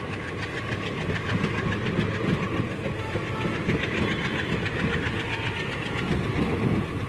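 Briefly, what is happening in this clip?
Indian Railways passenger coaches rolling past at departure speed, their wheels clacking steadily over the rail joints.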